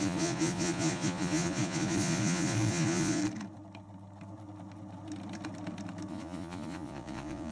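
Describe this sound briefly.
Pathescope 200B 9.5mm film projector running on its new drive belt, unoiled: after a faint motor hum.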